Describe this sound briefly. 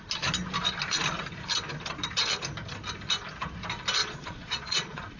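Trailer tongue jack being cranked down, its gears clicking rapidly and irregularly as the tongue lowers onto the hitch.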